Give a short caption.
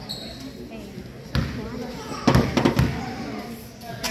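A basketball bouncing on a hardwood gym floor, repeated thuds as a player dribbles at the free-throw line, with spectators' voices chattering in the background.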